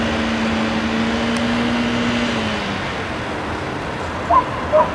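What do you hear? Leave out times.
Lure-coursing machine's motor hauling the lure line.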